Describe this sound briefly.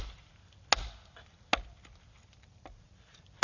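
Small hatchet splitting firewood into kindling: a series of sharp, irregular chops, some loud and some light taps.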